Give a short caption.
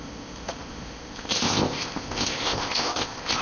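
An American Shorthair kitten scrambling down the side of a wire cage: irregular clicks, scrabbling and rattles of claws and paws on the metal mesh.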